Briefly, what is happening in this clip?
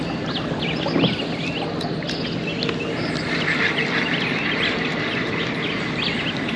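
Many small birds chirping and calling irregularly over a steady outdoor background with a faint low hum.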